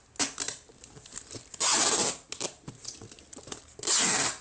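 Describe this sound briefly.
Brown packing tape being pulled off its roll in short screeching strips and pressed onto a cardboard box. The strips come in irregular runs.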